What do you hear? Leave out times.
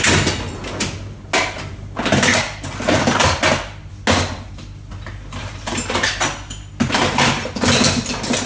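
Irregular knocks, clunks and clatters of a passive monitor speaker cabinet and tools being handled on a workbench as the speaker is got ready to be opened.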